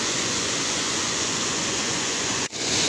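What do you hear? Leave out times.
Water pouring over a weir and churning in the pool below: a steady rushing noise.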